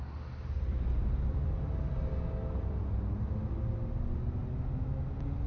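Strong wind buffeting the microphone: a heavy, fluctuating low rumble, with a few faint tones sliding slowly down in pitch above it.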